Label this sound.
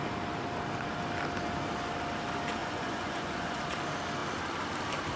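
background noise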